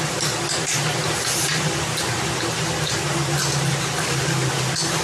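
Close-up eating sounds: wet chewing, lip smacks and small mouth clicks as two people eat chicken and leaf wraps, over a steady low hum.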